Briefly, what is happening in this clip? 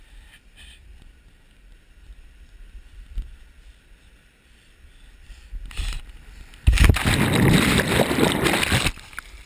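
A person jumping into a pool of water with the camera.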